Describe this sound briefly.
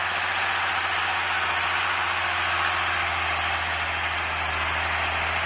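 John Deere 8200 tractor's six-cylinder diesel engine running steadily under load while pulling a plough through the soil.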